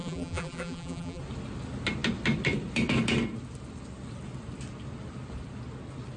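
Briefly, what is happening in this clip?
Ground pork sizzling in hot oil in a carbon-steel wok, with a gas wok burner running underneath.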